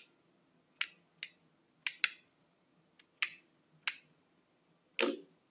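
Sharp wooden clicks and knocks from a BRIO toy sawmill crane as it is worked by hand to lift a stack of wooden planks. There are about eight clicks at uneven intervals, and a longer wooden clatter near the end.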